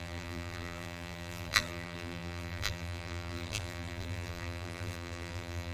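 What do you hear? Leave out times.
Peacock mantis shrimp striking a fiddler crab with its clubs.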